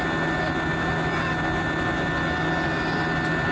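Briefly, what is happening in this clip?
Steady cabin noise inside an Airbus A320 airliner.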